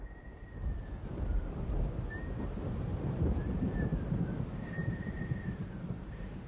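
Low rumbling with a steady rain-like hiss, a thunderstorm sound. A few faint high whistling glides rise and fall through the middle, and the sound cuts off abruptly at the end.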